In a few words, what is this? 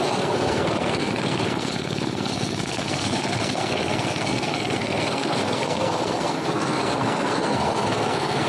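go-kart engine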